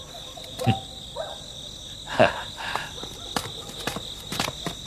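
Crickets chirping steadily as a night-time background, with a few short knocks and clicks over it.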